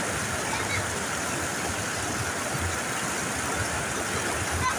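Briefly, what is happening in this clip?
Shallow water rushing over the steps of a low concrete weir and spillway: a steady rushing and splashing.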